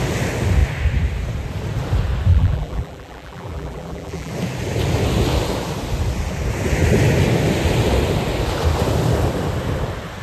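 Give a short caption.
Small waves breaking and washing up a shingle beach in three slow surges, with wind rumbling on the microphone.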